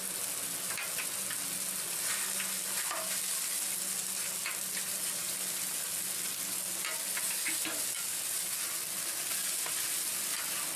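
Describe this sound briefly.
Korean green-onion pancakes (pajeon) sizzling on a hot flat-top griddle, with scattered clicks and scrapes of a metal scraper cutting and moving them on the iron.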